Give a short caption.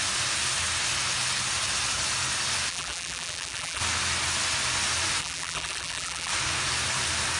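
Toasted bread cubes sizzling in a hot frying pan as sauce is poured over them and spread, a steady high hiss.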